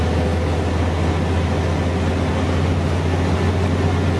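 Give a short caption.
Mercedes-Benz O407 bus under way, heard from inside the passenger cabin: a steady diesel engine drone with road noise.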